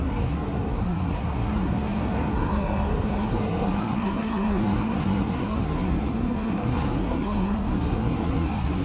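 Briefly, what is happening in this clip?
Motor vehicle driving along a road: a steady engine hum under continuous road and wind noise.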